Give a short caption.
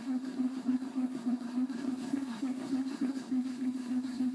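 Homemade high-pressure PCP air compressor, an electric motor belt-driving two finned piston cylinders, running steadily with a rhythmic pulsing hum while filling an air cylinder.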